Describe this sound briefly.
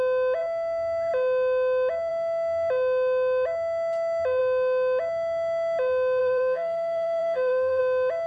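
Railway level-crossing warning alarm sounding from its pole loudspeaker.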